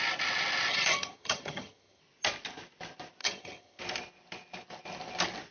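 VHS video recorder's tape mechanism working through its cassette load and threading. A motor whirs for about a second, then comes a string of sharp mechanical clicks and clunks with smaller ticks between.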